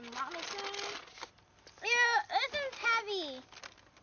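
Voices only: a woman's low 'mmm' while tasting, then a girl's high-pitched exclamations, 'No! Mm, mm'.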